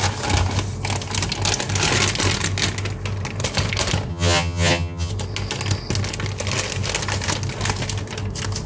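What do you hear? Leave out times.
Plastic courier mailer bag crinkling and crackling as it is slit with a folding knife and pulled open by hand.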